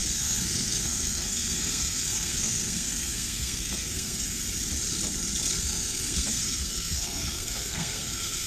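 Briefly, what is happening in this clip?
Garden hose spray nozzle jetting water onto a car tyre's rubber sidewall, a steady hiss of spray, rinsing the tyre-letter cleaner off.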